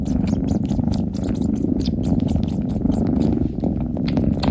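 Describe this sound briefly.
Kittens purring steadily and close up, with many small wet clicks from a kitten sucking and mouthing on a person's hand.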